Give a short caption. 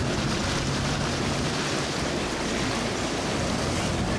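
Motor yacht passing under power: a steady low engine hum over the hiss and splash of its bow wave and wake, with wind on the microphone.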